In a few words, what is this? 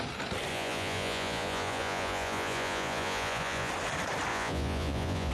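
stream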